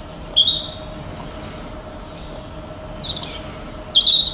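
Songbirds singing short phrases of chirps and quick sliding notes, once at the start and again near the end, over a faint steady hum.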